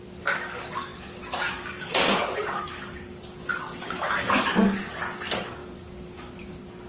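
Bathwater splashing as a person moves about in a full bathtub, in several short bursts, the loudest about two seconds in.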